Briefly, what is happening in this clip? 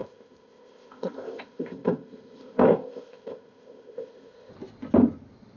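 A string of knocks and clunks as an office chair's five-star base is turned over and handled on a wooden workbench top, with lighter handling noise between.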